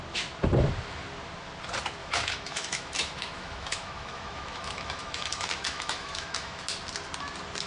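Scattered light clicks and taps of small plastic car badges being handled, with one low thump about half a second in.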